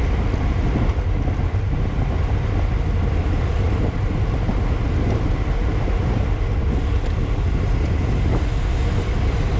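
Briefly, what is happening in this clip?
Wind buffeting the microphone of a camera riding on a racing bicycle: a loud, steady low rumble.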